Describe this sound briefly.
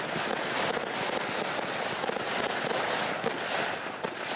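Aerial fireworks display: a dense barrage of shell bursts and crackling.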